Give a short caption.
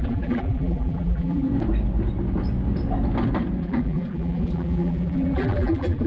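Hidromek 140 excavator's diesel engine running steadily, heard from inside the cab, with hydraulic working noise and repeated clanks and knocks as the bucket handles stones.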